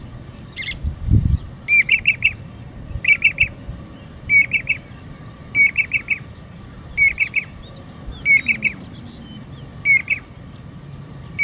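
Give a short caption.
Jacobin (pied) cuckoo calling.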